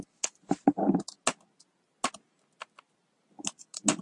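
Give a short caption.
Computer keyboard keystrokes, typed in short irregular clusters with brief pauses between, some keys landing with a heavier thud.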